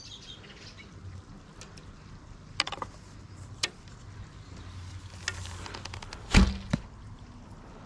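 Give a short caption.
Archery shooting sounds from a bow and arrow.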